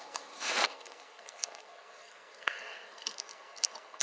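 Handling of a plastic tap and die set case and its paper owner's manual in a plastic bag: a brief rustling swish about a second in, then a softer rustle and a few light clicks and taps.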